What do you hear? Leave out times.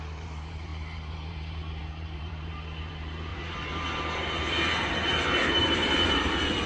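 easyJet Airbus airliner departing under take-off power.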